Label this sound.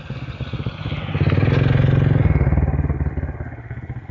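vehicle engine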